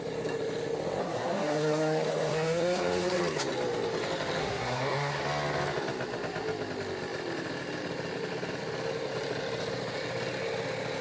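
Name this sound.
scooter engine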